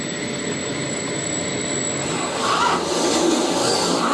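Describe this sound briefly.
Six-axis industrial robot arm moving, its joint servo drives whining up and down in pitch as the arm speeds up and slows down, with a few sharp clicks.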